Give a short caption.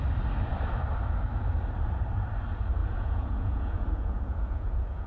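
Jet engine noise of a departing Boeing 737-800, its CFM56-7B turbofans at takeoff thrust, a deep rumble that slowly fades and loses its higher hiss as the aircraft climbs away.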